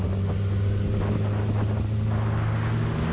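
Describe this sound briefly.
Motorcycle engine heard from on board while riding, with wind rushing past.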